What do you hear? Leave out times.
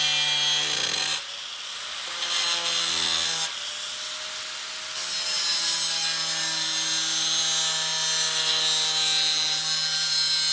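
Angle grinder with a thin 4.5-inch DeWalt cutoff disc cutting a curved line through sheet metal: a continuous cutting hiss over the motor's whine, whose pitch shifts as the disc loads.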